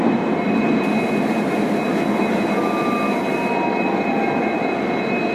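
Express train's coaches and rear luggage, brake and generator car rolling past and pulling away, a steady rumble and hiss of wheels on rail with faint high whines over it.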